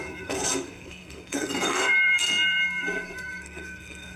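Metal spatula knocking and scraping against a metal kadai while stirring cubed snake gourd. There are about five strokes in the first two and a half seconds, each leaving the pan ringing briefly, then the pan quiets as the ringing dies away.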